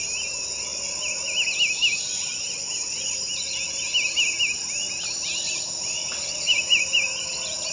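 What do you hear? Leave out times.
Rain forest ambience: a steady high-pitched insect drone.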